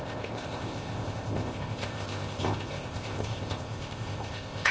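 White sauce sizzling steadily in a non-stick frying pan on the stove as shredded chicken is tipped in, with a steady low hum underneath. Near the end a spoon starts to scrape against the pan.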